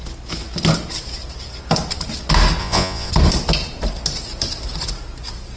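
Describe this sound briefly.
Irregular light plastic clicks and knocks as a plastic 18650 cell-holder frame is pressed and worked down onto the cells by hand, with a handful of louder knocks spread through.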